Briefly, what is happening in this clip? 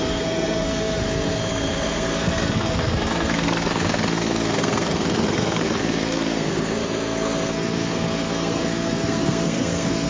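Helicopter running steadily, heard from aboard: a high, steady whine and several held tones over a dense low drone.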